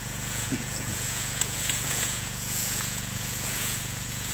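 Engine-driven sprayer pump running steadily as a low hum, under a steady hiss of herbicide spray from a hose-fed handgun wand, with a few faint clicks.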